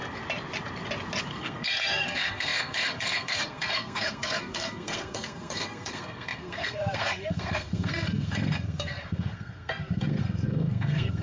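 Flat metal spatula chopping and scraping an egg-and-masala mixture on a large flat iron griddle (tawa): a fast run of sharp metallic clacks over frying sizzle. A low rumble comes in over the second half.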